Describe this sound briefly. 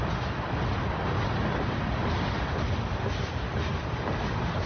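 Freight train cars rolling steadily past: a loud, continuous rumble of wheels on rail.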